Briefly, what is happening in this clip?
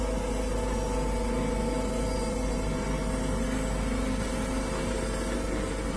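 Centrifugal vegetable-oil filter running: its electric motor and spinning bowl make a steady, unchanging machine hum and whine.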